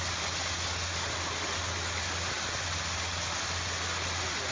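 Water splashing and sloshing as elephants swim and play in a pool, over a steady low hum.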